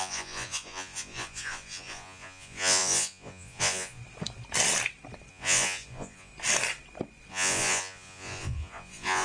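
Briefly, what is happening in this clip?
Hard ice bitten and crunched between the teeth close to the microphone.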